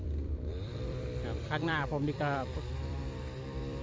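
A small engine running steadily, a low even hum under a man's speech.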